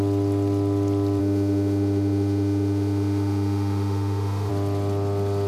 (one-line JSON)
{"title": "stolzembourg, SEO, hydroelectric powerplant, transformator", "date": "2011-09-18 14:44:00", "description": "Inside an upper tunnel of the SEO hydroelectric powerplant. The sound of a power transformator.\nStolzemburg, SEO, Wasserkraftwerk, Transformator\nIn einem höher gelegenen Tunnel des SEO-Wasserkraftwerks.\nStolzembourg, SEO, usine hydroélectrique, transformateur\nÀ l’intérieur du tunnel supérieur de l’usine hydroélectrique SEO. Le bruit d’un transformateur électrique.", "latitude": "49.95", "longitude": "6.18", "altitude": "298", "timezone": "Europe/Luxembourg"}